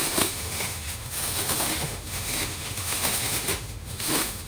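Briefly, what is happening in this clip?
Plastic cling wrap crinkling and rustling in irregular crackles as hands pull it off a wrapped car-audio part.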